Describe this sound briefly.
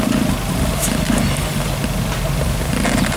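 Mother cat purring steadily in slow pulses while her kittens nurse.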